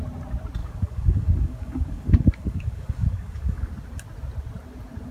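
Wind buffeting the microphone: an uneven low rumble that swells and drops in gusts, with a few faint clicks.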